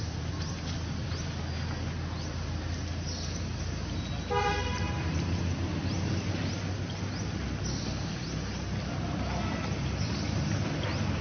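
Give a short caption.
Steady low drone of motor traffic.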